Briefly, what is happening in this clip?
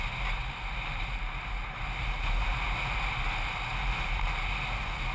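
Steady rushing airflow and buzz picked up by an onboard camera riding on a foam radio-controlled model plane in flight.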